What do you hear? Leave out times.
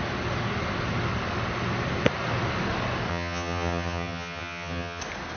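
Steady whir of a floor fan.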